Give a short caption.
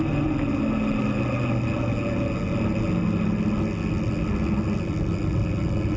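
Wind buffeting and tyre noise on the microphone of an action camera riding on an e-mountain bike descending a paved mountain road at speed. The rumble is loud and steady.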